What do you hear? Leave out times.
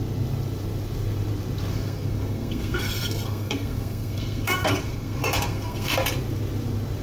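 A slotted metal spatula clinking and scraping against an aluminium cooking pot as fish pieces are settled onto cluster beans.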